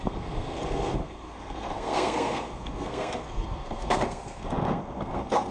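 Strong wind buffeting the microphone, a steady gusting rumble, with a few sharp knocks in the second half.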